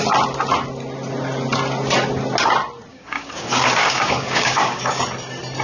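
Upright hand loom being worked: irregular clattering and clinking strokes as its parts knock together, over a steady low hum.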